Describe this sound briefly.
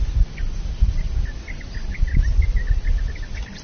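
Insects buzzing in a steady high drone, with faint scattered bird chirps. An uneven low rumbling noise on the microphone is the loudest thing.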